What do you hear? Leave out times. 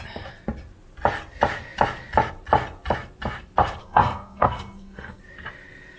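Cleaver chopping ginger on a wooden cutting board.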